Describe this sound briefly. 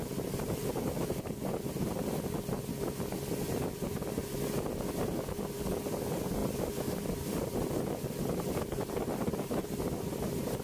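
Yamaha outboard motor on a speedboat running steadily at speed, with a constant engine drone, the wake rushing, and wind buffeting the microphone.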